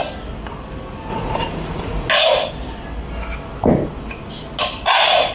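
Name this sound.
fork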